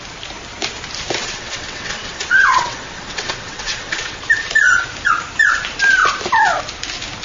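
Puppies yipping in play: one short high yip about two and a half seconds in, then a quick run of six more, each falling in pitch.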